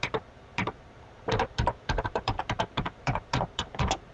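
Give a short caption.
Typing on a computer keyboard.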